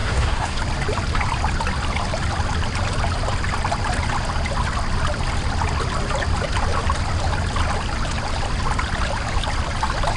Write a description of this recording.
Ambient recording of Coler Creek fades to hydrophone recording at 45 seconds and then back to ambient at 1:15.